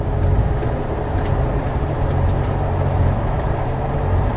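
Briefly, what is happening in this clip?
A 2013 Jeep Wrangler Unlimited Rubicon's 3.6-litre V6 engine running at low speed while crawling over rock, a low rumble that rises and falls unevenly.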